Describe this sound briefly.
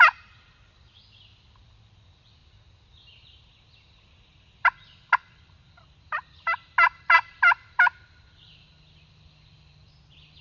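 Turkey yelps: two runs of sharp, evenly spaced notes, about ten in each.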